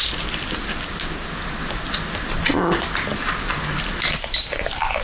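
Biting and chewing a hard fugashi, a dried wheat-gluten stick coated in brown sugar, in small irregular crunches. A brief murmured voice sound comes about two and a half seconds in.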